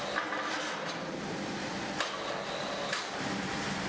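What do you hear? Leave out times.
Rotational moulding machine running: a steel tank mould turning in its ring cage on rollers over gas burners, giving a steady mechanical rumble and hum with occasional clicks.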